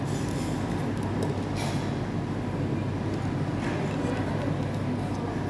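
Food-court background din: a steady low rumble of crowd and ventilation, with a few brief clinks of tableware.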